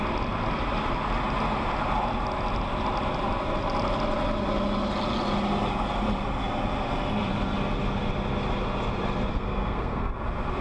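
Car driving at freeway speed, heard from inside the cabin: steady tyre and wind noise with a low, even hum underneath.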